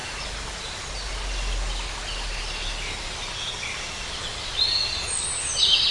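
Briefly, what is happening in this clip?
Outdoor nature ambience of songbirds chirping and calling over a steady background hiss.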